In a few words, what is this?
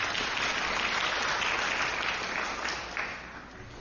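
audience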